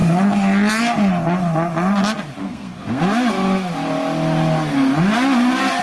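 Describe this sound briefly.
Rally car engine revving hard, its pitch climbing and dropping over and over as the car accelerates, changes gear and lifts off through corners.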